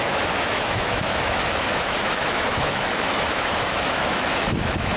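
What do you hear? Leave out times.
Fast mountain river rushing steadily over stones, with a few low thumps of wind buffeting the microphone.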